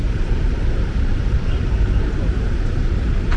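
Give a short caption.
Steady low rumble of road traffic in an urban outdoor setting.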